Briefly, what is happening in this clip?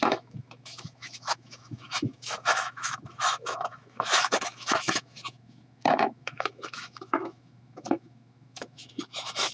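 Hands opening an Upper Deck The Cup hockey card box: scattered scrapes, rustles and clicks as the black box and its cards are handled, slid out and laid on the table.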